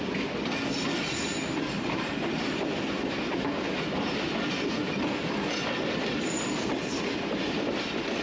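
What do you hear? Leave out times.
Passenger train coach running at speed, its wheels clattering steadily over the track.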